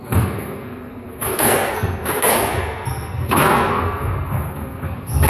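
Squash rally: a squash ball is struck by rackets and cracks off the court walls, a handful of sharp hits a second or two apart, each echoing briefly in the enclosed court.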